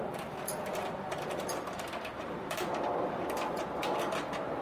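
Irregular light metal clicks and taps of a small hand wrench against the screw and nut of a cowling ferrule, over rustling handling noise, with one sharper click about two and a half seconds in.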